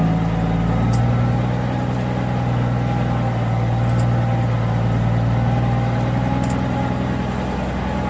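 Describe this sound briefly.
Kenworth C500 truck's diesel engine running under load while driving, heard from inside the cab, its note rising and falling with the throttle.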